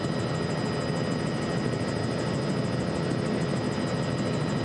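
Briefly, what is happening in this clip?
A helicopter in steady cruising flight, heard from inside the cabin: a constant dense rumble of rotor and engine, with steady high whining tones on top.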